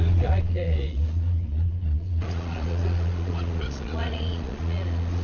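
Steady low rumble and hum inside a moving gondola lift cabin, with voices talking over it.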